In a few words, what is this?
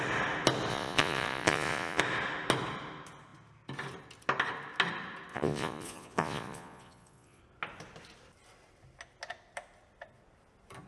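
hammer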